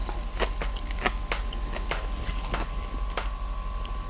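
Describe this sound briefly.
Close-miked eating sounds.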